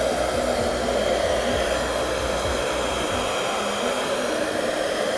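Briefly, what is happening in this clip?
Hand-held hair dryer blowing steadily, drying the lace-wig glue along the hairline.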